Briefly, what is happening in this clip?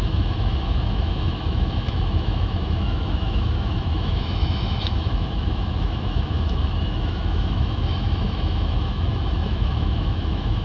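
Street traffic noise: a steady low rumble of passing cars.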